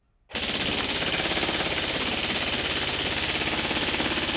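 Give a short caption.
Airsoft PPSh-41 electric gun (AEG) firing.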